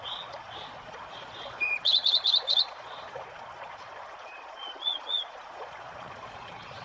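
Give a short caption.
Pied bush chat (jidengan) singing.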